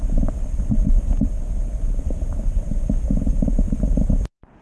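Muffled underwater sound of stream water moving around a submerged camera: a dense low rumble with irregular dull knocks and thumps. It cuts off suddenly about four and a half seconds in.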